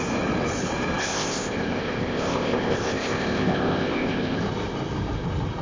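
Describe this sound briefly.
Two ÖBB Taurus electric locomotives pass close by at the head of a container freight train, with loud wheel and rail rumble and clatter.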